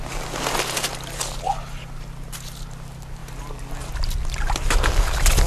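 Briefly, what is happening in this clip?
Rustling and handling noises as an ice angler fights a fish and draws the line up by hand through the ice hole.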